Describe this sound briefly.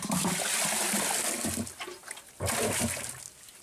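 Water splashing and pouring.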